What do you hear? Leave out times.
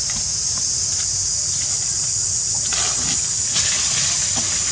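A steady, high-pitched chorus of insects.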